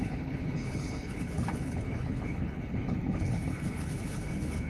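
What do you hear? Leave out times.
Inside a coach of an InterCity 225 train (Class 91 electric locomotive with Mark 4 coaches) running at speed: a steady low rumble of wheels on rail, with a faint steady high tone over it.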